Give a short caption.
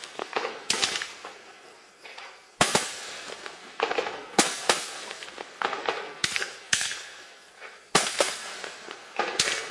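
A 2.25-inch, 35-shot fireworks cake firing ring shells.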